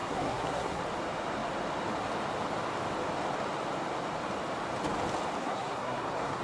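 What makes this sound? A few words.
car interior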